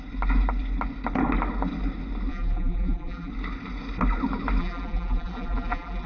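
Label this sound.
trolleybus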